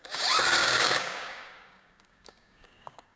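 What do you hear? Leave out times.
Power drill driving screws through countersunk holes in a half-inch nylon plate into wood.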